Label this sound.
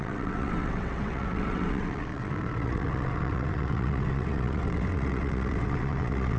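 backhoe loader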